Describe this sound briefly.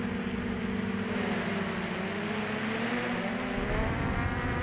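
FPV quadcopter's motors and propellers whining.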